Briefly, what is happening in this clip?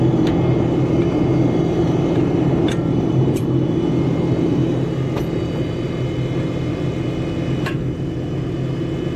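New Holland tractor's diesel engine idling steadily, with a few light clicks over it.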